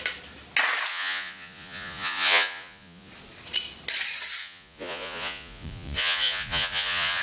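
A steel trowel scraping and smoothing wet concrete patching mortar over a concrete floor, in several long, gritty strokes with short pauses between them.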